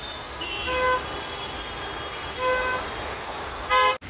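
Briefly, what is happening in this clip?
Car horns honking again and again in short blasts in a stalled jam of cars, over the low rumble of idling engines.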